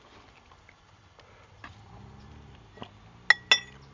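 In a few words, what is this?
spoon, vehicle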